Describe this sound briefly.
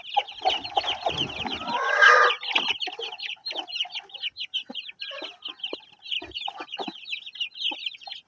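A brood of young chickens peeping constantly in rapid, high little calls, with a lower clucking from older chickens coming in at times.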